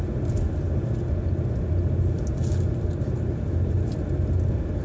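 Steady low road and engine rumble heard from inside a car's cabin while driving at freeway speed.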